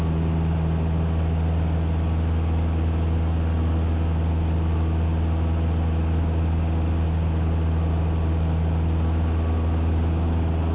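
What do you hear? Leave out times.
Cessna 172S Skyhawk's four-cylinder Lycoming engine and propeller running steadily at climb power, heard inside the cabin.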